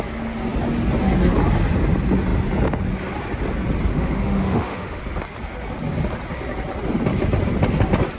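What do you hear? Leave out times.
Engine, road and wind noise inside a BMW's cabin at highway speed: a loud low rumble with a steady engine drone.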